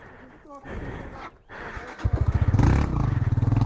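Small motorcycle engine running low at first, then revving up about two seconds in and pulling hard, with a fast, even pulse, as the bike sets off over rough trail ground.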